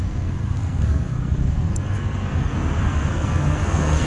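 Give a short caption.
Wind buffeting the camera microphone outdoors, a steady low rumble.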